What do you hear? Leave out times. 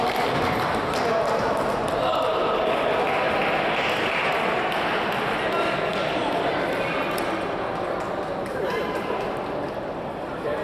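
Badminton rally: rackets strike the shuttlecock.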